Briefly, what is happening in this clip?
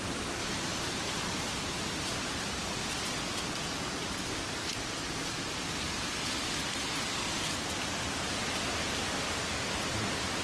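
Dunhinda Falls, a large waterfall, rushing steadily: an even, unbroken noise with no breaks or rhythm.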